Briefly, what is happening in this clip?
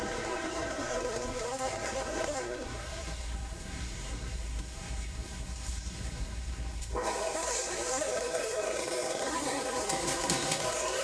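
CSX GE ES40DC diesel locomotive sounding its horn in four long blasts as it approaches and passes. Under the horn are the deep rumble of the locomotives' engines and the clatter of freight-car wheels crossing the rail diamond.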